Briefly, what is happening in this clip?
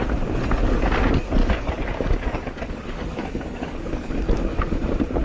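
Mountain e-bike riding over a rough trail: a steady rumble of tyres on dirt with frequent clicks and knocks from the bike rattling over bumps.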